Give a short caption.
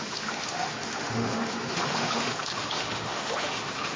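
Water from a stone fountain trickling and splashing into its basin, a steady spatter of small drops.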